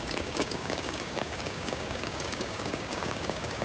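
Rain falling on a fabric awning: a steady hiss with many irregular ticks of single drops striking.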